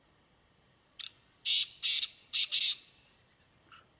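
Black francolin calling: one short lead-in note, then four loud, harsh grating notes in quick succession, the whole call lasting under two seconds.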